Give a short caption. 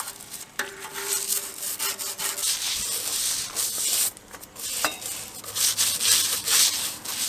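A grimy old garden tractor being scrubbed by hand with cleaner.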